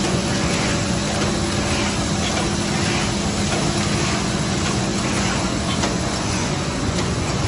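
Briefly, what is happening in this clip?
BOBST SPanthera 106 LE flatbed die-cutter running.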